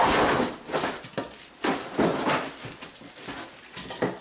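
Cardboard box and plastic wrapping rustling and crinkling in irregular bursts as a wrapped drum shell is handled and lifted out of its box. The loudest burst is right at the start, with more about two seconds in.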